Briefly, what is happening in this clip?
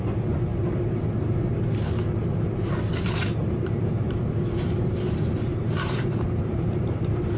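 Front-loading washing machines tumbling a wash load: a steady low motor hum and drum rumble, with occasional short swishes and clicks as the wet laundry turns in the drums.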